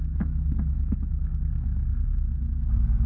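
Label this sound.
aircraft engine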